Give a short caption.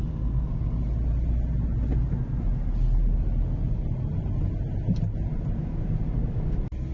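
Steady low rumble of engine and tyres heard from inside a moving vehicle's cabin.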